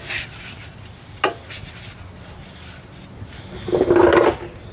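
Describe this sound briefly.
Metal parts of a GM 10-bolt rear differential clinking and scraping as they are handled inside the open housing.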